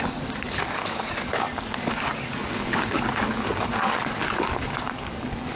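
Irregular footsteps and rustling: soft crackles and light taps at uneven intervals, with no steady sound under them.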